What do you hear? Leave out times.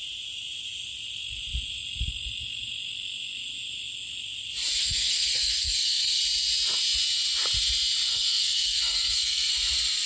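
Steady high-pitched droning of an insect chorus, with scattered soft knocks and rustles underneath.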